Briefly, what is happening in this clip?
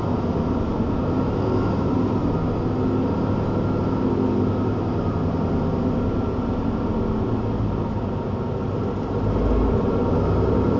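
Mercedes-Benz Citaro C2 G articulated city bus's diesel engine running under way.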